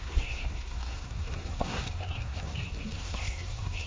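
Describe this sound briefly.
Sows and piglets foraging on pasture, with a couple of short rushing snuffles from rooting in the grass, among many short high chirps.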